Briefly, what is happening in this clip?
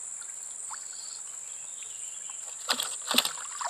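Steady high-pitched drone of insects.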